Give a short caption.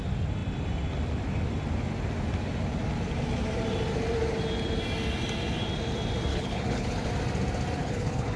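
Steady road-traffic rumble with several short vehicle horn toots sounding over it.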